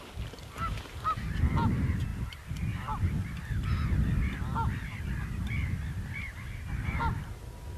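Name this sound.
goose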